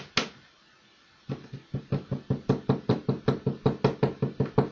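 Two sharp clicks, then from about a second and a half in a quick, even run of about twenty knocks, some six a second, as a small rolled paper tube is tapped on a wooden tabletop.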